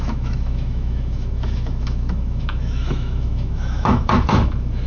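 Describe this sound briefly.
Hammer tapping wooden window trim into place: a few scattered knocks and a short clatter.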